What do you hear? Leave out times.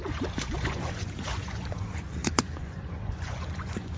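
Blue catfish flopping on wet concrete.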